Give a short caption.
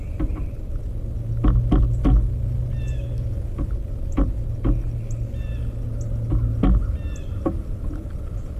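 Pileated woodpeckers pecking into peanuts and sunflower seed on a wooden platform feeder.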